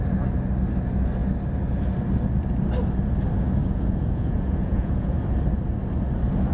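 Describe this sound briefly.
Cabin noise of a Shinkansen bullet train running along the line: a steady low rumble with a faint steady whine.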